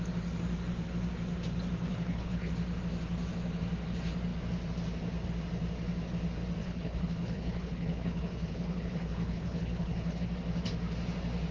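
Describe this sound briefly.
Magic Chef compact top-load washer running its drain cycle: a steady motor hum as the pump empties the wash water out of the tub.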